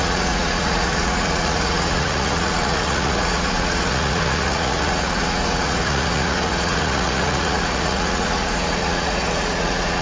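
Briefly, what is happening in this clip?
Toro 708cc V-twin engine on a zero-turn mower starting up and running steadily. It has just been refilled after an oil change and is run briefly to fill the new oil filter.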